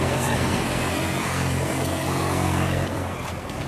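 A motor vehicle's engine running steadily, stopping or pulling away about three seconds in.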